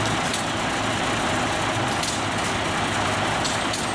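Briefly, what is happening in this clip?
Heavy diesel engine running steadily at a low hum.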